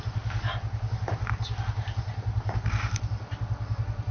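Four-wheeler (ATV) engine running nearby, a low, fast, steady throb, with a few faint clicks over it.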